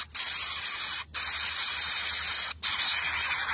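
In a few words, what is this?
baby bird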